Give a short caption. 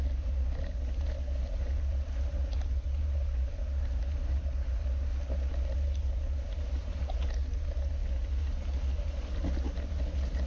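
Steady low rumble picked up by an action camera mounted on a mountain bike rolling over a wet gravel track, with scattered clicks and knocks as the bike goes over the bumps.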